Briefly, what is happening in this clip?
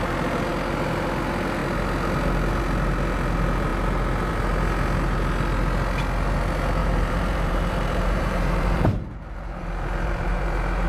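1999 Ford F-Series truck engine idling steadily.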